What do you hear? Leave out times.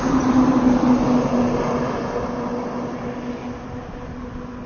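Heavy truck driving past on the road.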